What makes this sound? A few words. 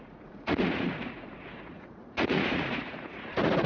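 machine gun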